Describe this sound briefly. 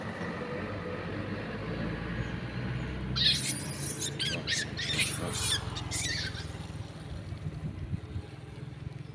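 A motor vehicle passing on the road.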